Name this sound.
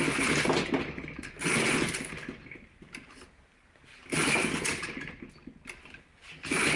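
two-stroke engine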